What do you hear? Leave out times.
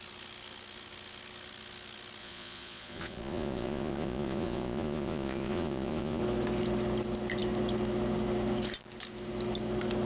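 Ultrasonic cleaner running with its tank full of cleaning liquid.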